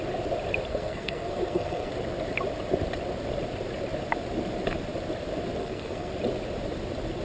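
Muffled underwater noise picked up by a submerged camera in murky water: a faint, steady low rushing with a few scattered faint clicks.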